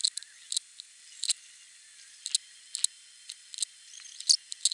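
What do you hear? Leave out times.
Pencil scratching and tapping on paper in short, irregular strokes.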